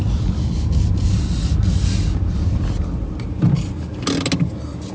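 Low, steady rumble inside the cabin of a 2019 Ford Fiesta rolling slowly, with a few light knocks in the last two seconds.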